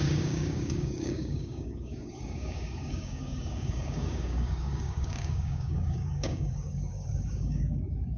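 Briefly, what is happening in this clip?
A car's engine and road rumble, heard from inside the moving car.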